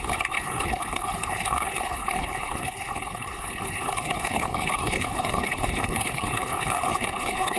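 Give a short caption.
Mountain bike riding down a dirt singletrack: a steady rush of wind noise on a point-of-view action camera's microphone, mixed with the rumble and rattle of tyres and frame over the trail.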